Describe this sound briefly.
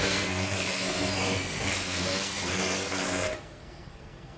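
Pressure washer running, its water jet hissing against a car's front bumper over a steady pump hum.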